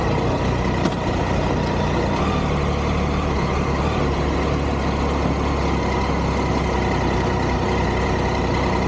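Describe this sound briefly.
Vehicle engine idling steadily, a continuous low drone.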